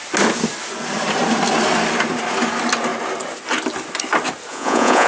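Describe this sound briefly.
Plastic snake tubs being slid in and out of a reptile rack.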